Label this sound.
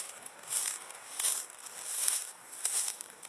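footsteps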